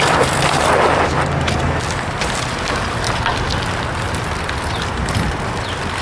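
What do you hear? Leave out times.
BMX bikes ridden on street concrete: tyres rolling, with sudden loud hits and clanks from landings and drops, over steady outdoor street noise.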